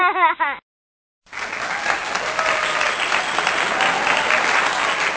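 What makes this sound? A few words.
applause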